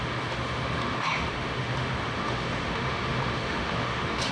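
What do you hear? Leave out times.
Kitchen dishes and utensils clinking and clattering during plating: scattered single knocks.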